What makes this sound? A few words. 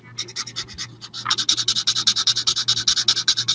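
marker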